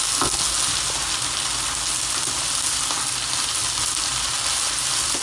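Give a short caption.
Mixed vegetables sizzling in oil in a nonstick frying pan as they are stirred and tossed with a silicone spatula, a steady hiss with scattered light scrapes and clicks of the spatula against the pan.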